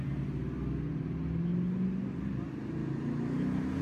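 Car engine running at low speed as a BMW 3 Series coupe drives up and turns past close by, its pitch rising briefly about halfway through.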